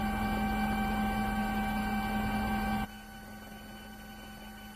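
Helicopter cabin noise: a steady hum with several held tones over a low rumble, dropping sharply in level about three seconds in.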